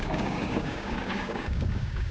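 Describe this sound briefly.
Wind rushing over the microphone of a mountain bike ride, with the tyres rolling over dry leaves and dirt on a forest singletrack and the bike rattling over the bumps.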